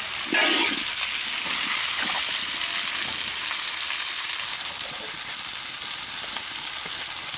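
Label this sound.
frying food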